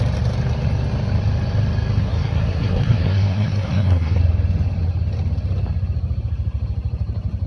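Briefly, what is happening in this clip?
Side-by-side utility vehicle's engine running steadily as it drives, a low hum throughout.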